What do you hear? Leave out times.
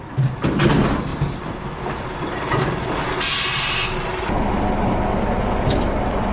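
A heavy truck's diesel engine running steadily.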